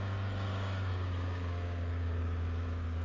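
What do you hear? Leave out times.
VW T3 van's engine running steadily at raised, held revs during a stationary test run. The van had stopped driving on the road and its owner is testing the engine.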